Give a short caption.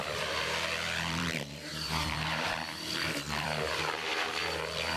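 Electric Align T-Rex 600 radio-controlled helicopter flying: the main rotor beats and whooshes, swelling and fading as it moves about, over a steady high whine.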